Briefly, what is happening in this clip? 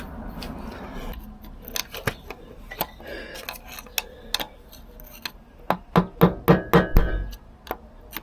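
Hammer tapping a steel punch against a tab washer on a motorcycle gearbox sprocket nut to fold it flat, metal on metal. A few light taps come first.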